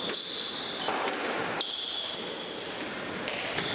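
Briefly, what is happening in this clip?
A squash rally.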